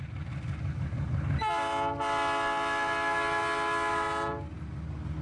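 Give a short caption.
Diesel freight locomotive sounding its multi-tone air horn.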